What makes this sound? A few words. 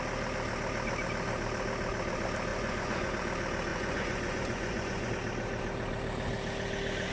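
engine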